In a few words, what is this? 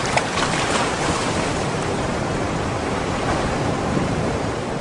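rushing noise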